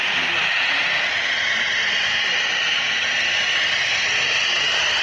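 HO-scale model freight train running on the layout: a steady mechanical whir and hiss of its wheels and motors, with no change in level.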